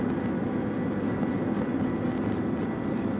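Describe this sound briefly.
Boeing 737-900's cabin noise while taxiing, heard from a window seat: its CFM56-7B turbofans run steadily with a thin whine over a dense rumble.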